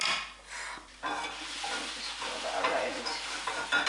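A sharp knock about a quarter second in, then a hot frying pan sizzling steadily on the hob.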